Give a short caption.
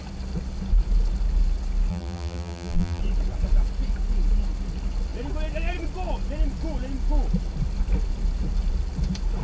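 Wind buffeting the microphone and choppy sea water washing against a small open wooden boat, with scattered sharp knocks from the boat and its gear.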